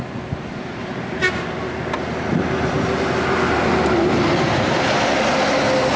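Heavy diesel lorry traffic: a short horn toot about one and a half seconds in, then a Scania truck passes close, its engine and tyre noise swelling loud and staying steady.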